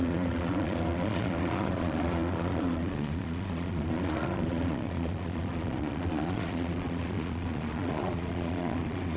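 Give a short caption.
Dirt late model race car's V8 engine running hard on practice laps, its pitch rising and falling again and again as it speeds down the straights and backs off for the turns.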